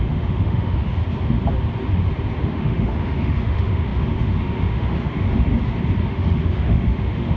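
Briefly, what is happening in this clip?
Tram running along its rails, heard from inside the car: a steady low rumble of wheels on track with a faint steady hum over it.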